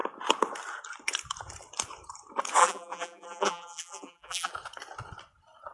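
Close-miked chewing and biting of shaved ice thickly coated in matcha powder: many irregular crisp crunches, several a second, with a few louder bites.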